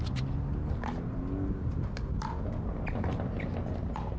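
Pickleball rally: paddles striking the hollow plastic ball, four sharp pops about a second apart, the third one fainter, over a steady low rumble.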